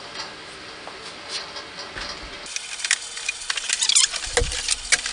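Plastic ride-on car body and its wheeled axle being handled and lifted off a metal work table. It is quiet at first, then scattered light clicks, rattles and knocks begin about halfway through, with one dull thump.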